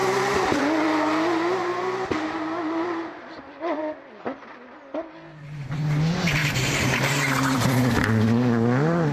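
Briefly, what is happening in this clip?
Rally cars driven hard on a special stage, one after another: engines revving up and dropping through gear changes and lifts off the throttle.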